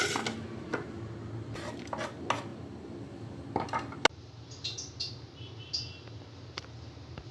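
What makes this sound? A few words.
knife chopping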